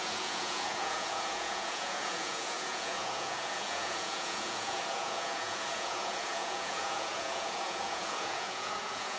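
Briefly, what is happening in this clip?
Handheld hair dryer running steadily, blowing along a round brush to dry and heat long hair: an even rushing of air with a faint steady whine from the motor.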